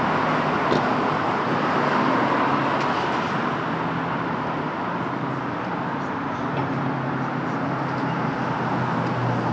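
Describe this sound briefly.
Street traffic: cars passing one after another, the tyre and engine noise swelling and fading several times, over a steady low engine hum.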